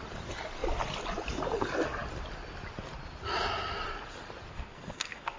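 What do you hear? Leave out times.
Fast stream water gurgling and splashing around a packraft riding the current, in irregular swells.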